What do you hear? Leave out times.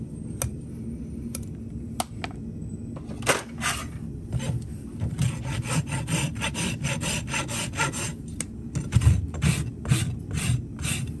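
A farrier's hoof rasp filing the bottom of a horse's hoof, in quick, rhythmic scraping strokes.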